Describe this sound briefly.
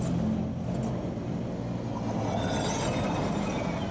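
City street traffic.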